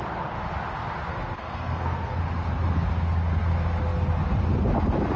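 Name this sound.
semi truck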